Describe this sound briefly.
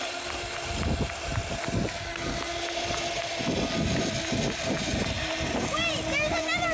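Electric scooter ridden along an asphalt street.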